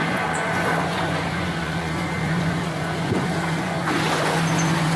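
A steady low hum over an even hiss of wind and sea, with a single click about three seconds in and a brief swell in the hiss about four seconds in.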